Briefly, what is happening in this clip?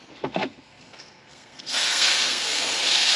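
Fillet knife cutting and scraping through a bluefish on a plastic cutting board.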